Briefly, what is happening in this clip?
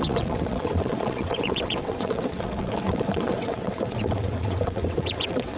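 A brood of ducklings peeping: short, high cheeps come in scattered little clusters over a low steady background hum.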